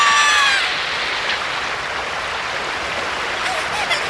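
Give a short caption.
Rushing water of a flooded stream in heavy rain, a steady roar throughout.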